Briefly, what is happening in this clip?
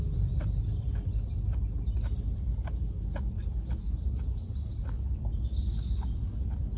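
Small birds chirping in short calls over a steady low rumble, with light clicks of metal spoons against plates now and then.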